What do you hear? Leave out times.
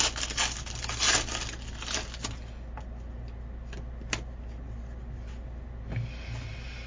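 A foil trading card pack being torn open.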